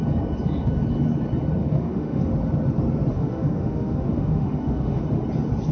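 Jet airliner cabin noise in flight: the steady roar of the engines and rushing air heard from a window seat over the wing, with a faint steady hum running through it.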